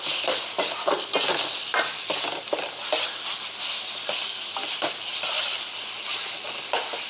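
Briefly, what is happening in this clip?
Beef and chilli paste in oil sizzling in a hot wok over a gas flame, with frequent short scrapes and clinks of a metal ladle against the wok as it is stir-fried.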